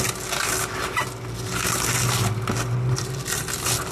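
Clear plastic stretch wrap crinkling and tearing in irregular bursts as it is peeled off a cardboard box.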